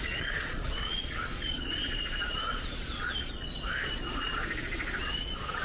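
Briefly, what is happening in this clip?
Evening chorus of birds singing: a steady stream of high whistled notes, short glides and held tones overlapping rattling trills.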